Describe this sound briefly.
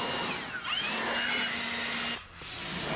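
Pressure washer blasting water onto a degreased steel truck frame.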